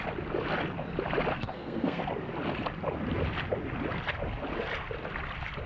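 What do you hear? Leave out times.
Shallow seawater splashing and sloshing around wading feet, in quick irregular splashes, with wind rumbling on the microphone.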